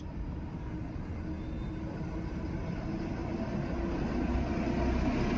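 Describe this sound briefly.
A motor vehicle's engine running close by and growing steadily louder.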